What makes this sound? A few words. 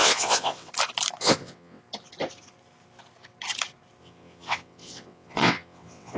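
card pack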